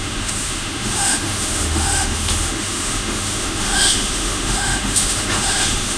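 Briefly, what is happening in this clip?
Epson L120 inkjet printer running as it prints a head alignment pattern.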